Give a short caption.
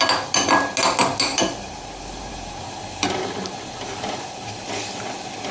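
Metal ladle clinking and scraping against the sides of a metal kadai while stirring a curry, in scattered strokes and short runs of quick clinks with a brief metallic ring.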